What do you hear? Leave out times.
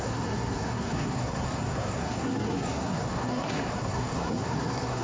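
Crickets chirping steadily in an even pulsing rhythm, with a few faint clicks from handling at the table.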